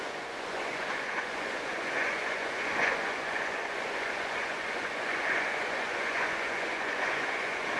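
Surf washing steadily on a beach, with the soft whir of a spinning reel being cranked to retrieve a metal jig.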